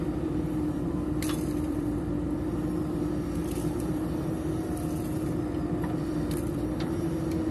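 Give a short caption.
Diesel engine of a JCB 3DX Eco backhoe loader running steadily while the backhoe digs soil, with a few faint brief knocks.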